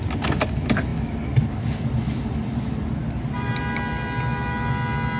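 A few sharp clicks about half a second in as the car's ignition key is turned off in the steering-column lock, over a steady low rumble. Near the end a steady pitched tone sounds for about two seconds.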